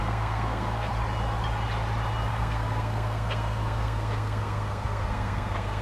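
A steady low mechanical hum, with a faint thin high tone coming and going and a few light ticks.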